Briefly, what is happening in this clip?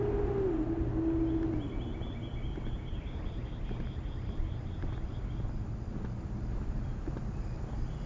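Summer outdoor ambience of insects.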